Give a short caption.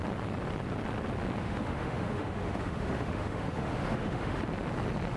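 Camera drone's electric motors and propellers running steadily in flight, picked up by its own onboard camera as a constant rushing noise.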